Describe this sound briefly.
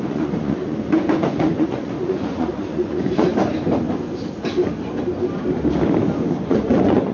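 Osaka Municipal Subway 20 series train running at speed, heard from inside the car.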